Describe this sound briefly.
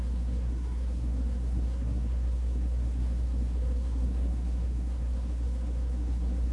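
Steady electrical buzz with hiss, unchanging throughout: unwanted noise on the soundtrack of a transferred 8mm home movie, not sound from the filmed scene.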